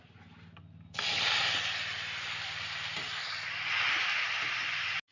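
Chopped vegetables (brinjal, potato and green beans) tipped into hot oil in a kadhai, starting a loud sizzle about a second in that runs steadily and cuts off suddenly near the end.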